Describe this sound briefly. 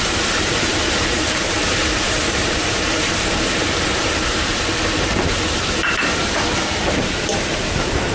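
Koi fish curry sizzling in a metal kadai, nearly done, while a metal spatula stirs it, scraping and clinking against the pan.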